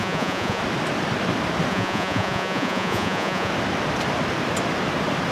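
Strong storm wind rushing in a steady hiss ahead of an approaching bow-echo thunderstorm, with a few faint ticks.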